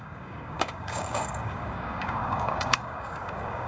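Brass rifle cartridges clicking as they are pressed one by one into a polymer rifle magazine: a few sharp metallic clicks over a steady rushing background.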